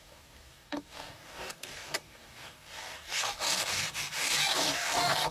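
A wooden peel scraping and sliding across the floor of a wood-fired brick oven, a rough rubbing scrape that builds over the last couple of seconds, after a sharp knock about a second in.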